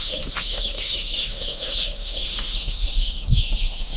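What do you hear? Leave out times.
A chorus of many small birds chirping and twittering without a break.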